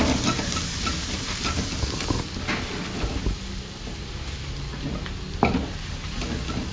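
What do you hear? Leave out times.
Minced garlic sizzling in butter and oil in a metal wok, stirred with a wooden spatula that scrapes and knocks against the pan at irregular moments.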